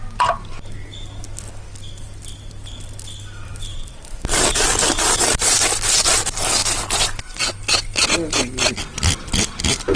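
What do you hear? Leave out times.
A knife scraping and slicing a spiny eel on a wooden cutting board: a run of short rasping strokes.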